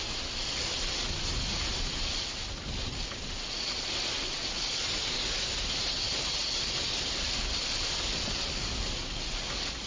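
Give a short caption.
Storm-force wind gusting against the microphone.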